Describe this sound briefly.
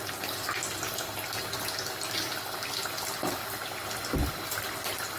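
Samosas deep-frying in a pan of hot oil: a steady sizzle and bubbling, dotted with small crackles and pops.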